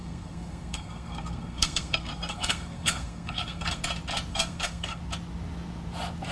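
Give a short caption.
Steel handle bracket on a Bizon snow plow blade being slid and shifted along the blade's aluminum top track, loosely bolted in place: scattered metal clicks and short scrapes, over a low steady hum.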